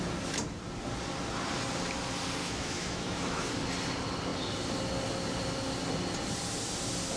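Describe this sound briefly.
Toshiba BTD13 CNC horizontal boring mill running: a steady mechanical hum with several held tones.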